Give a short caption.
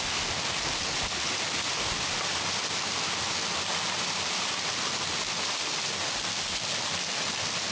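Heavy thunderstorm rain pouring down steadily: a dense, even hiss of drops hitting the ground and surfaces.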